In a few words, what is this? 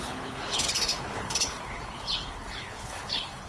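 bird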